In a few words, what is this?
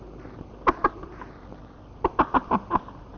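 laughter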